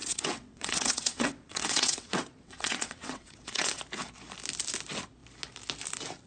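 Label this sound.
slime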